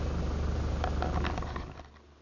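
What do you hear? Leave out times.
A vehicle engine running with a steady low rumble, heard from inside a pickup's cab.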